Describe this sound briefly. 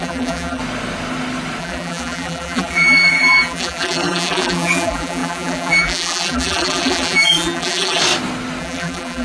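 Large-format inkjet printer printing a nozzle check pattern after printhead work, its carriage and feed motors running with a steady pulsing hum.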